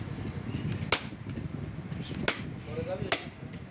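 A heavy butcher's cleaver chopping through beef into a wooden chopping block: three sharp strikes, about a second in, midway through, and near the end.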